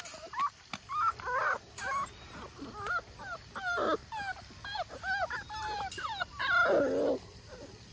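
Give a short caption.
North American Mastiff puppies whining and yipping, many short high calls one after another.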